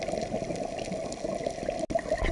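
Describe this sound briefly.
Muffled underwater sound heard through a dive camera's housing.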